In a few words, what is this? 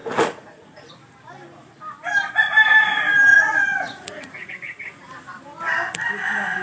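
rooster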